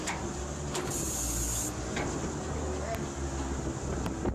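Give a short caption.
Wind and handling noise with scattered clicks.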